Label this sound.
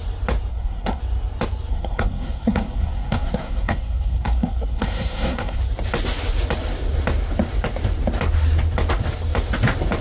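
cat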